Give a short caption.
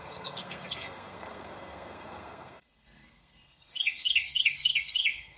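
Tree swallow chirps over steady outdoor background noise.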